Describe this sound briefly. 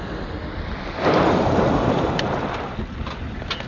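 A military vehicle's engine rumbling as it pulls away over gravel.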